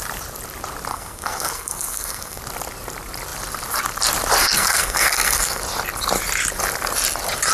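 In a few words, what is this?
wet cloth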